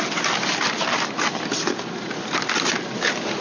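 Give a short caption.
Blister-carded Hot Wheels cars being rummaged through in a cardboard shipper: plastic blisters and card backs clacking and rustling in quick, irregular clicks, over a steady low background hum.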